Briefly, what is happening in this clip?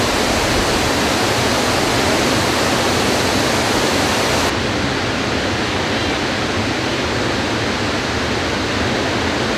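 Steady rushing of a large waterfall in full flow, swollen by rain. Its tone shifts slightly a few times.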